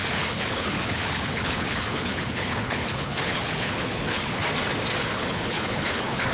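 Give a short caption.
Double-stack intermodal container train rolling past: the steady rumble and rattle of loaded well cars on the rails.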